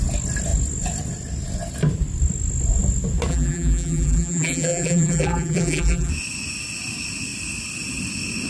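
Wind rumbling on the microphone, with several sharp clicks and knocks of camp cookware and a gas stove being handled. About two-thirds of the way through this gives way to a steady, high insect drone with a light breeze.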